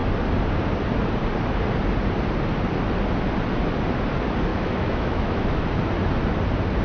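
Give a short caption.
Steady, unbroken rush of water pouring over Niagara Falls.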